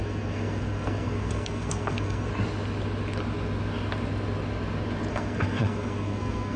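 Steady low background hum with faint scattered clicks and handling noises from hands working a radiator hose and its clamp into place on a motorcycle, and one brief louder knock a little before six seconds in.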